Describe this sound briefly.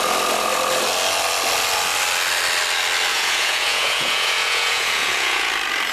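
Mafell P1CC jigsaw cutting a tight curve in timber with an ordinary blade.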